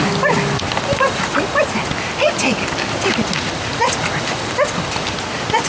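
A puppy making short, scattered growls and yips while tugging on a toy in play.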